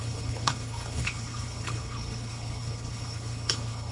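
A few faint, scattered mouth clicks from a person eating, over a steady low hum.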